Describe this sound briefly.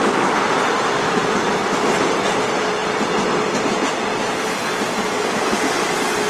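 Container freight train wagons rolling away over a steel bridge.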